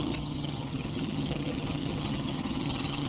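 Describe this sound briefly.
Dirt bike engine running on the move over a rough trail, its pitch rising and falling with the throttle, with scattered short knocks.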